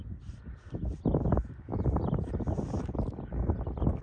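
Wind buffeting the microphone in an uneven low rumble, with the scuffing of footsteps on a paved road.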